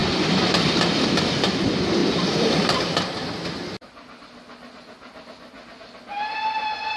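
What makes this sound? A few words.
steam train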